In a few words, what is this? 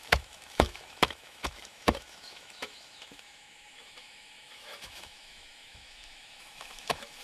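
chopping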